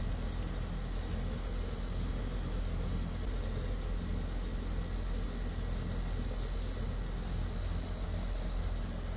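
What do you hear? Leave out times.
Air-conditioning condensing unit running under test: a steady hum from the compressor and condenser fan.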